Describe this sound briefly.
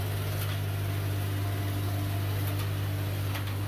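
Hamech DF140 round-pole milling machine running under load: a steady low motor hum with the cutter head spinning as square timber is fed through and milled round.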